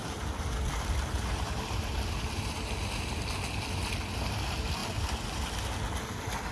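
Small fountain jet splashing steadily into a pond, with wind rumbling on the microphone.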